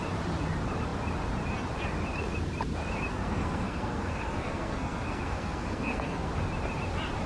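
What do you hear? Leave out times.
A flock of northern lapwings calling in flight.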